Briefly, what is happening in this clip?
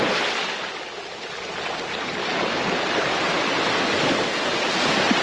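Surf washing onto the beach.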